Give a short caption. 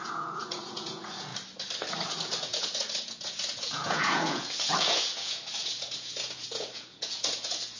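Yorkshire terrier growling in a string of short bursts.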